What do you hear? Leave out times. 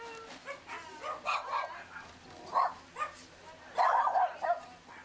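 Dogs barking and yipping again and again, with people's voices mixed in.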